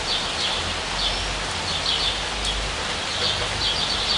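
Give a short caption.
Steady rain falling, with a bird chirping over it in quick, repeated runs of high notes.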